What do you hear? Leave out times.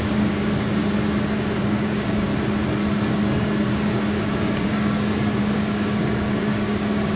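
Parked diesel road train with refrigerated trailers idling.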